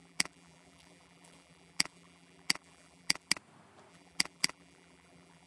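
Computer mouse clicking: seven sharp clicks, the later ones in two quick pairs like double-clicks, over a faint steady hiss.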